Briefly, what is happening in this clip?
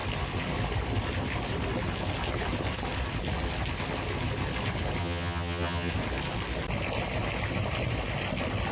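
Steady rush of gushing water, starting abruptly just after the opening and holding even throughout, with a few faint clicks.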